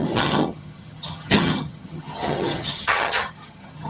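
Sheet-metal car parts being handled and moved: five short bursts of knocking and scraping, roughly a second apart, over a steady low hum.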